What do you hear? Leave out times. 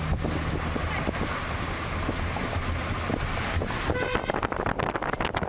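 Cabin noise of a Volkswagen taxi under way in city traffic: a steady low engine and road rumble with wind rush.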